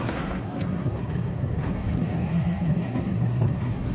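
Boat engine idling with a steady low hum under water and wind noise, with a brief splash right at the start as the weighted deep-drop rig goes into the water.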